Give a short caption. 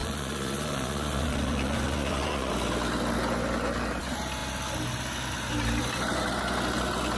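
Bulldozer's heavy diesel engine running steadily.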